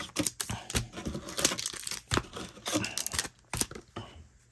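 Crinkling and rustling of wrapped baseball card packs being pulled from a cardboard display box and set down, with many quick crackles that die away after about three and a half seconds.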